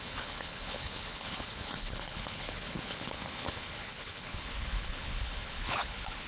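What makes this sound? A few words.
insects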